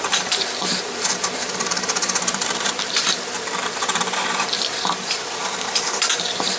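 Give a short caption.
Belt grinder running with a steady whine while the edge of a leather sheath is sanded on its belt.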